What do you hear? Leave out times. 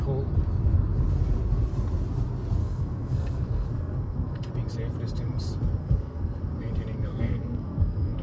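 Road noise inside a moving car's cabin: a steady low rumble of tyres and engine, with scattered faint clicks and knocks.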